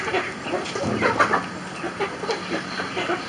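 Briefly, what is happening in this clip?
A flock of hens clucking quietly as they feed on scattered corn, with many light scattered clicks.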